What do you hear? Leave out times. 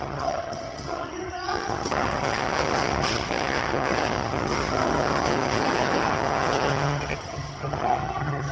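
Paintball scrimmage: indistinct shouting from players across the field, mixed with thuds and pops of impacts and marker fire.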